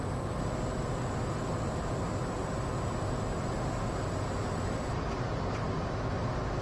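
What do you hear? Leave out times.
Steady, loud drone of a Cessna 208 Caravan's PT6A turboprop engine and propeller, heard inside the cockpit.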